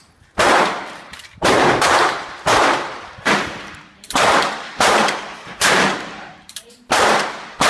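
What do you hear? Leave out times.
Gunfire from handguns.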